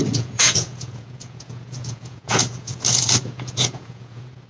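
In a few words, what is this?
shells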